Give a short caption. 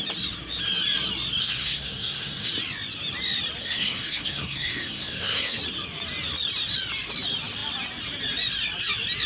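A large flock of seabirds calling over the water: many overlapping shrill, squealing calls, keeping up a continuous chorus.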